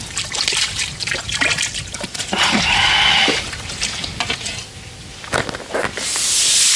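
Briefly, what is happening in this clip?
Water splashing and sloshing as a hooked crucian carp thrashes at the surface and is scooped into a landing net.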